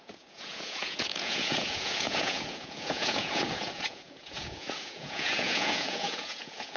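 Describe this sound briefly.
Rustling and crunching of dry ground cover.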